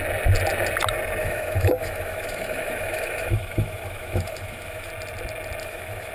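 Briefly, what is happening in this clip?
Muffled underwater sound picked up by a submerged camera: a steady hum with water noise, broken now and then by sharp knocks and bumps.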